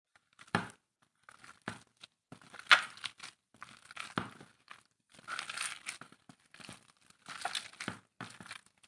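A hand in a disposable glove kneading minced mutton mixed with egg, breadcrumbs and cornflour in a bowl: irregular scrunching and crinkling of the glove and the crumbly mince, in short uneven strokes from about half a second in.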